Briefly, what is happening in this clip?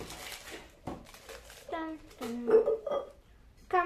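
Wrapped Raffaello candies handled and dropped into glass jars. Their wrappers and packaging crinkle, with a few sharp knocks and clinks as candies land against the glass.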